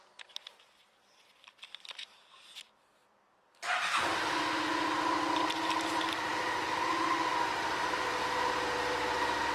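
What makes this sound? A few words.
motorcycle engine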